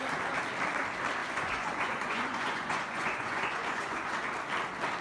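An audience applauding steadily, many hands clapping at once.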